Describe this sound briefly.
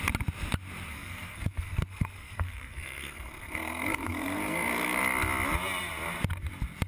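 Dirt bike engine revving up and falling back again and again as it is ridden round a motocross track, with its pitch climbing and dropping several times. Wind buffets the helmet-mounted microphone and short knocks come from the bumps.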